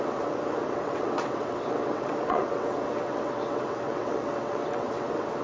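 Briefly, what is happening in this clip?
Air conditioner and fan running: a steady, even whir with a constant hum tone.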